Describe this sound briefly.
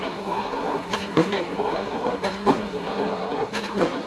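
Excavator-mounted pile hammer driving a precast concrete pile.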